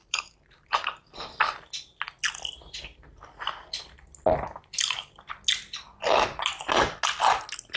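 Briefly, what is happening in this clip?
Close-miked eating: a person chewing mouthfuls of egg biryani, with irregular short crunches and wet mouth sounds.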